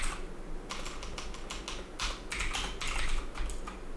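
Typing on a computer keyboard: a run of quick, irregular key clicks with short pauses between bursts.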